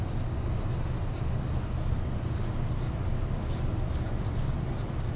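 Pen writing on a lined notebook page: soft scratching strokes of the tip across the paper, over a steady low background hum.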